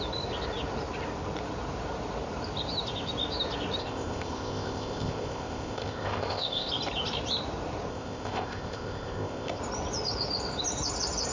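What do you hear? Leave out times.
Wild birds calling over a steady background hiss.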